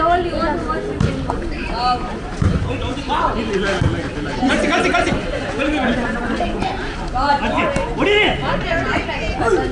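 Three sharp smacks of a volleyball being struck, about a second and a half apart, over players' and onlookers' voices calling and chattering.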